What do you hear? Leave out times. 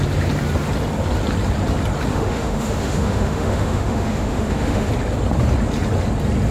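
Water lapping and trickling against the pontoons of an inflatable valley boat, a steady wash with a low hum underneath.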